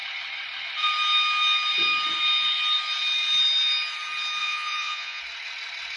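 Model railway horn sounding one steady high-pitched tone for about four seconds, starting about half a second in, over a steady hiss.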